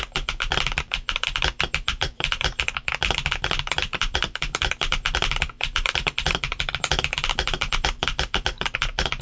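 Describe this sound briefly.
Steady, fast typing on a stock Keydous NJ98 mechanical keyboard with Kailh Taro Ice Cream Pro switches and PBT OEM-profile keycaps: a dense, unbroken run of key presses.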